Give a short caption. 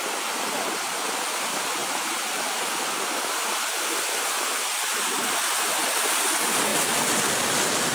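Ocean surf: waves breaking and seawater rushing and churning in a steady noise.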